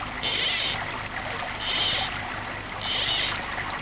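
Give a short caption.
Split-cane fly rod and line swishing through the air in repeated false casts.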